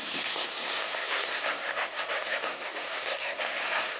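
Puppy panting faintly, with a few small clicks.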